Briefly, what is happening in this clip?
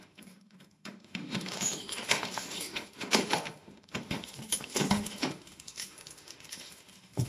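Keys jangling and clinking, with a metal lever door handle worked and a door opened.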